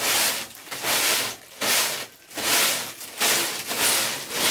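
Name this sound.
hand tool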